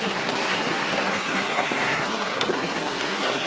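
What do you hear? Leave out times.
Creek water running steadily, an even rush.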